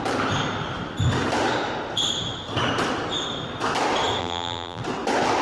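Squash rally: the hard rubber ball cracking off the rackets and the court walls roughly once a second, each hit echoing around the court. Short high squeaks of shoes on the wooden floor come between the hits.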